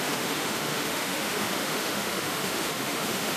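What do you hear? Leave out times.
Steady, even rushing of a stream of running water, with no breaks or changes.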